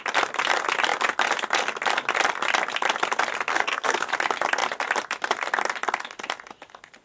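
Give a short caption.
Audience applause.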